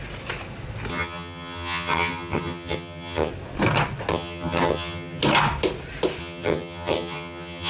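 Sharp metallic clicks and clacks from a steel gate's latch hardware and handle being worked by hand: an irregular run of knocks, coming thicker and louder in the second half.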